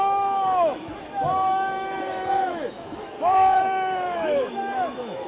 the last minutes of the match, hamburger sv scores a goal an wins 1-0 over mainz 05, the fans of mainz 05 call the scorer an asshole and the referee a cheat
the city, the country & me: october 16, 2010
Mainz, Deutschland, 16 October 2010